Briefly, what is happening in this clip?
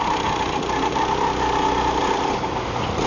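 A go-kart's small single-cylinder engine running hard around the track, heard from on board. Its pitch climbs and falls again and again, with a few brief drops where the throttle is lifted.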